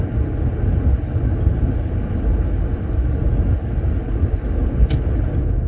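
Car air conditioning blowing steadily right next to the microphone: a dull, even rush of air that masks everything else. There is one short click about five seconds in.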